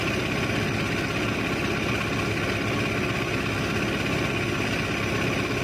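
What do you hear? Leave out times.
Steady, unchanging drone of a barge's onboard engine machinery running during sand unloading, with several steady tones over it.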